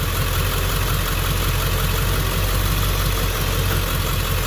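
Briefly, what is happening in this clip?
A vehicle engine idling steadily.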